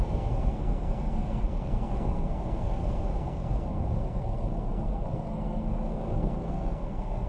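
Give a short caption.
Car engine under hard acceleration on a race track, heard from inside the car: its pitch climbs in several steps as it pulls through the gears.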